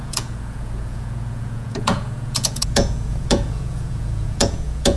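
A torque wrench clicking and ratcheting in sharp, irregular clicks as a brake line fitting at the rear caliper is tightened to 14 foot-pounds, over a steady low hum.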